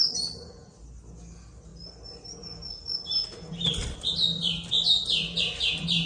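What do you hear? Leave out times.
White-rumped shama (murai batu) singing: short whistled notes and gliding phrases broken by sharp clicks.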